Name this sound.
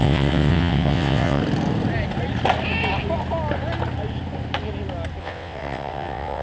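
skateboard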